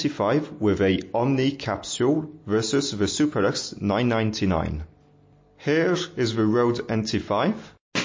Sound effects > Other
I just got some Rode NT5-o capsules to record impulse reponses. Here I'm comparing the NT5-O to my previous omni microphone, the Superlux ECM-999 measurement microphone. I had found the Superlux to be too noisy, to adequately hear the reverb of a place until the end. I'm exaggerating there to normalise the sounds after 0.5s, but you can hear the NT5 can clearly recover some reverb while the Supelux is lost in noise. Gear Tascam FR-AV2 Rode NT5 with NT45-o capsule, superlux ecm-999. Both had a foam wind-cover on. Balloon popped 1m under the microphones. Commentary on a Mac book air m2 microphone. Indoors in a 490cm L x 300 W x 270cm H room.